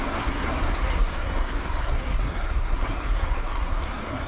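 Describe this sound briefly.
Diesel engine of a 4x4 trial truck running steadily at low revs, a deep rumble, with crowd chatter in the background.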